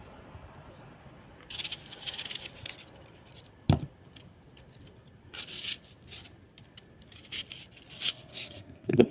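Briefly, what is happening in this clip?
Fruit being peeled and cut by hand with a small knife: short scraping and tearing strokes as the peel and flesh are cut, come and go, with a few sharp knocks in between.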